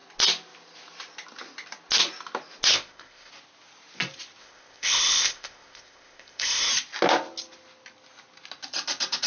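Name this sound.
drill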